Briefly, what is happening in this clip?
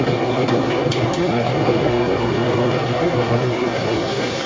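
Band saw running and cutting through a thick maple blank, a steady mechanical whir with the blade sawing in the wood.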